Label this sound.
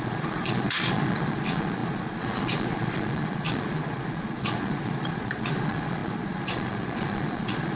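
hands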